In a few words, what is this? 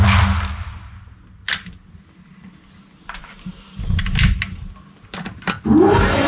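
rifle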